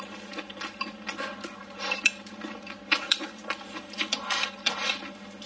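Close-miked mouth sounds of eating: wet chewing, sucking and lip smacks as a soft blistered green pepper (tiger-skin pepper) with rice is bitten and chewed, with many short clicky smacks. A faint steady hum runs underneath.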